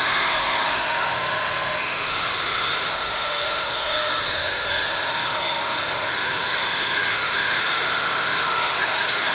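Small electric motors of radio-controlled toy boats running on the water, giving a steady whine.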